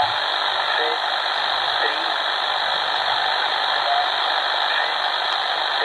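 Shortwave static hissing steadily from an XHDATA D-808 portable radio's speaker tuned in upper sideband, with a few faint short whistles in the noise. This is the gap between voice passages of a number station.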